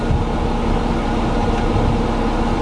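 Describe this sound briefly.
A steady mechanical hum at one constant pitch, engine- or motor-like.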